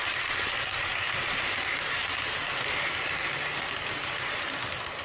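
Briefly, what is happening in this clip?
Märklin H0 model passenger train rolling past on the track: the mechanical running noise of the E 424 locomotive, which has no sound module, and its coaches' wheels.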